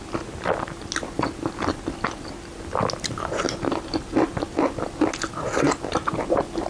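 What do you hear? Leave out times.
Close-miked eating: chewing and biting of spicy stir-fried rice noodles with celery, with many short wet clicks and crunches and a few longer, louder mouthfuls. A faint steady hum runs underneath.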